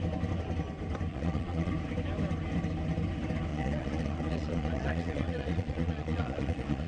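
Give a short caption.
A classic car's engine idling steadily close by.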